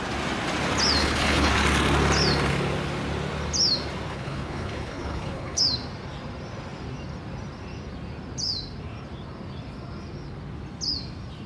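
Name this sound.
white-eye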